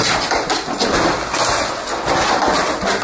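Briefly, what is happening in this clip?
Sheprador puppy chewing and gnawing on the balloon weight.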